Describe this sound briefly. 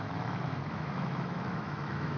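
Several demolition-derby pickup trucks' engines running loud and revving, the pitch rising and falling over and over as the drivers push against each other.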